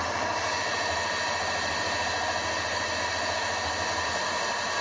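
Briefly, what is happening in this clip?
High-speed CNC router spindle running steadily while a small cutter engraves a shallow logo into aluminium plate.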